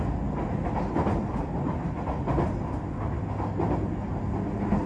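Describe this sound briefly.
JR Kyushu KiHa 47-type diesel railcar heard from inside the passenger cabin while running at speed.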